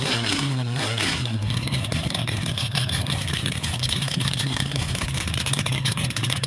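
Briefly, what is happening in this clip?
A Chevy II Nova drag car's engine running loud and steady at a lumpy idle as it rolls to the line.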